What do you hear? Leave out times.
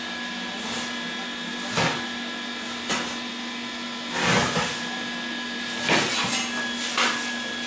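Knocks and clatter of metal parts and tools being handled in a welding shop, over a steady background hum.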